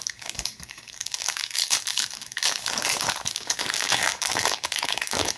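Plastic wrapper of a Topps baseball card pack being torn open and crinkled. It starts with scattered crackles and becomes a dense, louder crackle from about two seconds in.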